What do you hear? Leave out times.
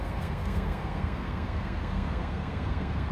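Steady low rumble of city traffic.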